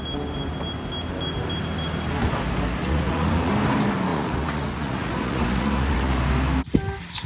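Garbage compactor truck's diesel engine running in street traffic, a steady low rumble that cuts off sharply about six and a half seconds in.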